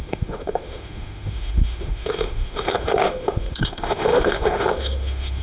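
Flat steel knife blanks being picked out of ash and charcoal briquettes in a grill bowl, clinking against each other and scraping through the ash in a run of irregular small clicks, a few of them ringing briefly.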